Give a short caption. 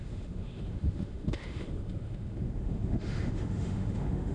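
Small fishing boat's outboard motor running steadily under way, with wind buffeting the microphone and the sea washing along the hull.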